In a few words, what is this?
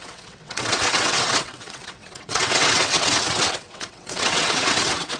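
paper bag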